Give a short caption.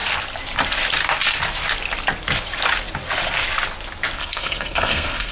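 Hands squeezing and turning halved raw quail in a wet marinade in a plastic bowl.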